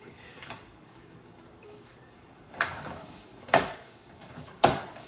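Three sharp knocks about a second apart: a TRD Pro-style replacement grille being pushed and seated against the front bumper.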